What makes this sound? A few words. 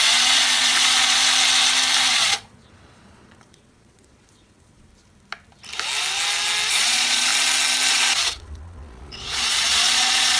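electric drill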